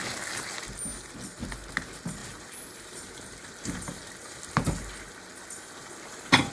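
Sweet and sour pork sauce sizzling in a non-stick frying pan as it is stirred with a silicone spatula, with a few short knocks of the spatula against the pan, the sharpest about four and a half and six seconds in.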